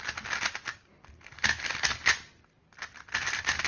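A GAN Air 3x3 speedcube, a cube cubers call buttery, being turned quickly by hand: its plastic layers clicking and rattling in three short flurries with brief pauses between.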